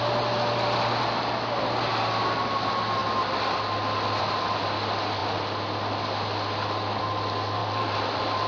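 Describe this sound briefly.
Motor of a rigid inflatable boat running steadily under way, with wind and water rushing past the hull.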